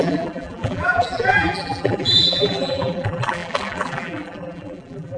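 Basketball bouncing on a hardwood gym floor amid shouting voices, echoing in the gym. A short, high, steady tone sounds about two seconds in, and the noise dies down near the end.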